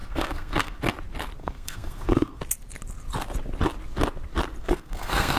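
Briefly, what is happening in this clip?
Frozen passion fruit ice being bitten and chewed, close to the microphone.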